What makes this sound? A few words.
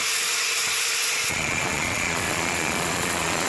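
angle grinder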